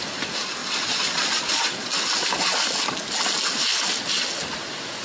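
Garden hose spray nozzle jetting a hard stream of water that spatters on a dog and wet concrete, a steady hiss with a short, sharper burst about five seconds in.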